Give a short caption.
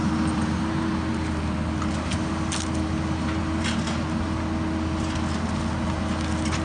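Diesel engine of a Kubota SVL75 compact track loader running steadily as it carries logs in its grapple, with sharp knocks and cracks of wood now and then.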